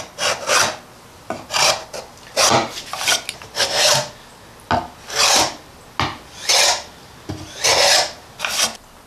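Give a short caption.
Hand plane shaving along the edge of an oak board, a run of rasping strokes.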